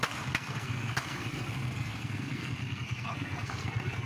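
Firecrackers going off over a noisy, chattering crowd, with three sharp cracks in the first second or so and a steady low rumble underneath.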